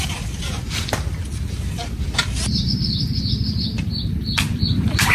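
Outdoor riverside ambience: a low steady rumble, with a high, repeated chirping call starting about two and a half seconds in and a few sharp clicks.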